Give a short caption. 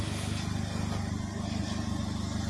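Polaris Slingshot's engine idling steadily, a low even hum.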